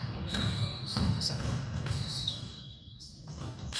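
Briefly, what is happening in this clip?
A basketball bouncing on a gym floor during play, many sharp bounces with short high sneaker squeaks on the hardwood in between.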